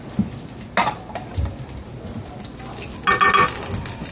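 A spoon clinking against a garlic jar and a glass baking dish while minced garlic is spooned into melted butter. There is a sharp tap about a second in, a few light ticks, then a short cluster of clinks and knocks near the end.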